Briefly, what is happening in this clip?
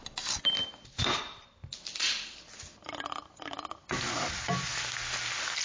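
A scatter of light knocks and taps of ingredients landing on a wooden cutting board and counter.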